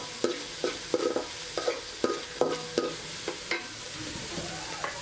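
Metal spatula scraping and tossing chopped onions in an aluminium kadai, about two to three strokes a second, over the steady sizzle of the onions sautéing in hot oil. The scraping stops about three and a half seconds in, leaving the sizzle.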